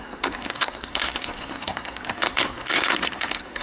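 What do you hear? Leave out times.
Cardboard snack box and plastic packaging being opened by hand: scattered short tearing, crinkling and clicking sounds of paperboard and plastic, ending with clear plastic film being peeled off a tray.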